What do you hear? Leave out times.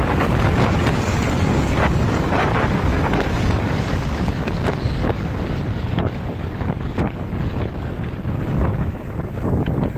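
Loud wind rushing and buffeting over the microphone of a camera carried by a downhill skier.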